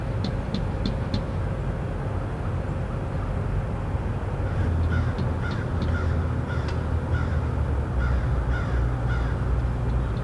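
Crows cawing in runs of short repeated calls: a quick series right at the start and a longer one from about halfway on, over a steady low outdoor rumble.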